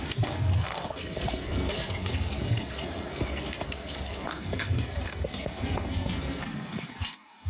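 Freshwater pufferfish crunching hard-shelled prey (snail shell and crayfish) with its beak: irregular sharp cracks and dull low thumps over a steady watery aquarium noise.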